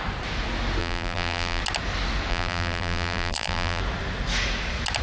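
A steady low factory hum with three sharp double clicks, evenly spaced about a second and a half apart.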